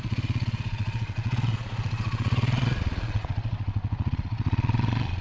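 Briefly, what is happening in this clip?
Beta RR 450 four-stroke single-cylinder enduro dirt bike engine, ridden hard and revving up and down over and over.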